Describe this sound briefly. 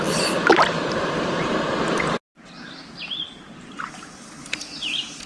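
Creek water sloshing and trickling around a wader's hands.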